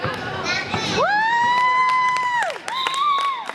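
A child's long, high-pitched cheering yell, held steady for about a second and a half, then a shorter second yell, over a gym crowd's shouting and scattered sharp knocks.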